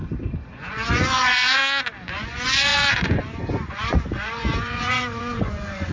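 Snowmobile engine revving hard in two loud surges as the sled ploughs through powder, then running at a lower, steadier pitch.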